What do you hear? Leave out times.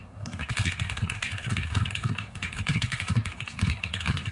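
Fast typing on a Vertex Arc60 60% mechanical keyboard with lubed Alpaca linear switches on an aluminium plate in a gasket mount.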